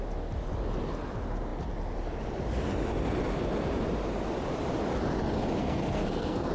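Ocean surf breaking and washing up a sandy beach, swelling louder about four and a half to five and a half seconds in, with wind on the microphone.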